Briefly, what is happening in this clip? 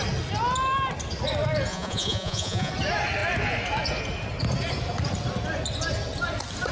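Basketball bouncing on a hardwood court with repeated knocks, over voices of players and spectators echoing in a large gym.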